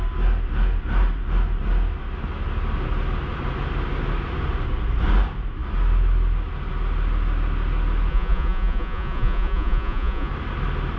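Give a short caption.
Truck diesel engine running with a steady rumble and clatter.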